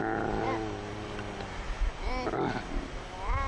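Dubbed monster noises: a long, low growl, then short grunting calls about two seconds in, and a rising call near the end.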